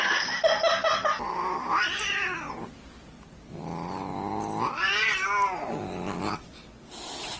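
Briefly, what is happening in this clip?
Cats in a fight.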